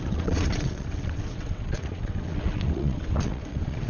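Wind buffeting the microphone of a mountain bike's on-board camera during a fast descent, over the low rumble of knobby tyres on a dirt singletrack. A few short clicks and rattles from the bike over bumps.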